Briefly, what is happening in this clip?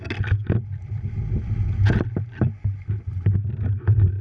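Action camera in a waterproof housing knocked and handled on a fishing boat's deck, many sharp knocks over a low steady hum.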